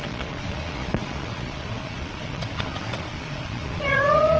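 A calico cat meows once near the end, a short call rising slightly in pitch. A single sharp click about a second in.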